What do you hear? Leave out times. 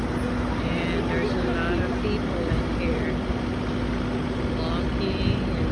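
Busy city street ambience: a steady low hum and traffic noise with the scattered chatter of passers-by.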